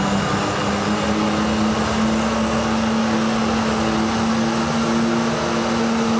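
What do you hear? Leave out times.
Turbocharged diesel garden pulling tractor's engine running hard at steady high revs under load.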